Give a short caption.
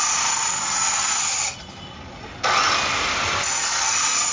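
Abrasive cut-off saw (chop saw) grinding through square steel stock with a steady harsh hiss.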